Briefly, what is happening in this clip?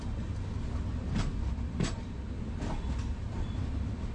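Passenger train rolling slowly out of a station.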